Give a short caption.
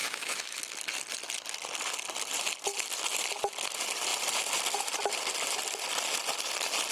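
Plastic bag of mixed vegetables crinkling as it is handled and emptied into a saucepan.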